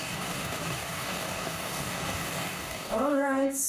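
Steady low hum and hiss of kitchen background noise, then a woman's short spoken sound about three seconds in that cuts off abruptly at the end.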